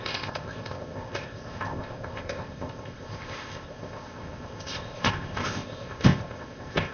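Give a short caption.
Chopsticks and tableware clinking and knocking against bowls, plates and a metal hot pot in scattered, irregular clatters.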